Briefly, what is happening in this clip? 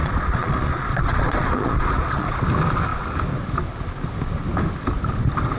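Kayak paddling down a shallow river riffle: water rippling over stones around the hull and paddle blades dipping, with a few faint knocks. Wind rumbles on the microphone.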